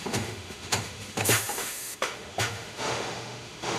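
Semi-automatic tissue multi-bag packing machine working: a string of sharp clacks and short hisses of compressed air from its pneumatic mechanism, the longest hiss about one and a half seconds in. Plastic-wrapped tissue packs rustle as they are pushed in by hand.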